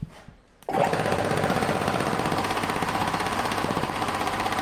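Electric-motor-driven high-pressure piston air compressor starting up about a second in and then running steadily, with a fast, even pounding beat.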